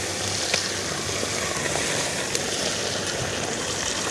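Milk pouring steadily in two thin streams from plastic milk packets into a metal cooking pot, splashing and foaming onto the milk already in it.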